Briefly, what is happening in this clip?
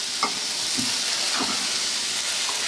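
Hot oil sizzling steadily in a steel kadai as fried prawns are lifted out with a utensil.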